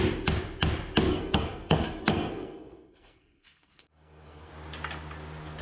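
About seven hammer blows in quick succession, roughly three a second, with a slight ring. After a short pause a steady low motor hum starts about four seconds in.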